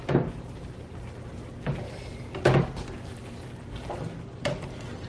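A serving utensil knocking and scraping against a pan while pasta, chicken and broccoli are mixed together: about five separate clacks a second or so apart.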